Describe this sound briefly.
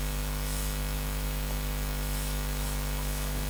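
Steady electrical mains hum with a buzz of evenly spaced overtones and faint hiss, picked up on the recording.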